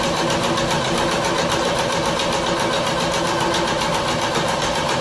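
Electric sewing machine starting abruptly just after the start and then running steadily at speed, a rapid, even clatter of needle strokes as it stitches through thick wool blanket.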